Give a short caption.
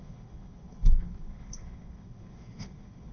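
Handling noise of nylon paracord being fed by hand through a monkey's fist knot.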